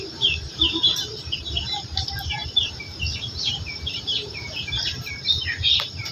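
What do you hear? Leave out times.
Birds chirping busily throughout, many short high calls, with a few sharp clicks or knocks.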